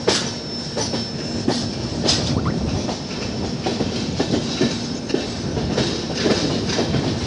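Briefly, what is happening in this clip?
Passenger train running, heard from on board: a steady rumble with an irregular clatter of wheels over track joints.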